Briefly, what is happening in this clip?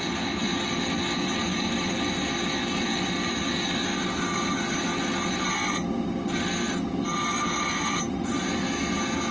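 Bench grinder running steadily while a steel blade for a woodturning tool is held against its white grinding wheel, giving a high grinding noise over the motor's hum.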